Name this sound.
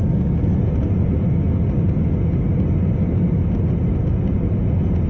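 jet engine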